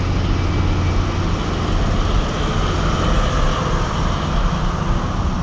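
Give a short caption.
Metro-North diesel work locomotives (a BL14CG, a BL20GH and a GP35R) running as they roll slowly past, a steady low engine rumble.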